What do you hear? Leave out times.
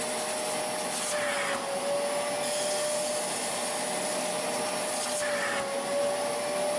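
Wet extraction vacuum with a wide upholstery nozzle sucking water and loosened dirt out of a cloth car seat. Its motor gives a steady whine that wavers slightly over a dense hiss of suction.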